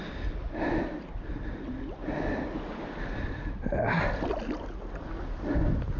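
Shallow seawater splashing and sloshing in a few short bursts, the loudest about three and a half seconds in, over low wind rumble on the microphone.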